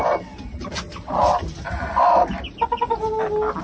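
Bantam chickens clucking: three louder, drawn-out calls in the first couple of seconds, then a run of quick, short clucks.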